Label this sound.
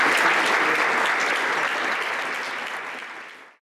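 applause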